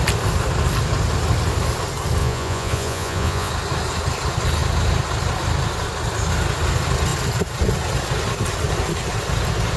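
Tractor engine idling, a steady low rumble.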